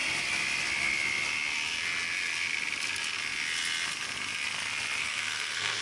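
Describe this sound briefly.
Dirt bike engine running steadily under way on a loose gravel road, heard from on the bike.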